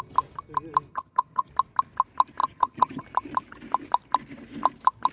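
A person clicking the tongue rapidly, about five sharp clicks a second, to catch a cow's attention.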